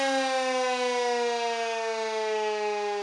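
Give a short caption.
Elektror S3 rotary siren winding down with falling pitch.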